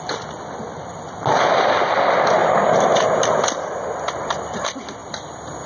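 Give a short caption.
Smith & Wesson M&P15 AR-15 rifle in .223 firing about ten single shots at uneven intervals during a timed stage.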